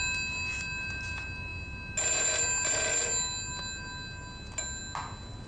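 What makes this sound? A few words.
telephone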